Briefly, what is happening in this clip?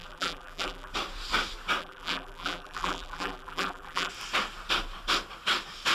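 Steam locomotive exhaust beats from a Great Western goods train working hard up Dainton bank: Hall class 4-6-0 No. 7905 Fowey Hall at the head, 5100 class 2-6-2T No. 4178 banking at the rear, their exhausts mingling. A steady, regular chuffing with a hiss of steam.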